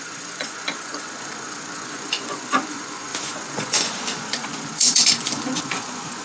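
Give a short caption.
A cat's paws and claws tapping and scraping at a plastic sewing machine and the table it sits on: scattered light clicks.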